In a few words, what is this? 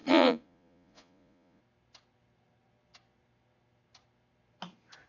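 clock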